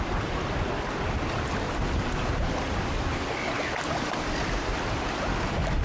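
Wind buffeting the microphone, an uneven low rumble over a faint hiss, with a single sharp click about four seconds in.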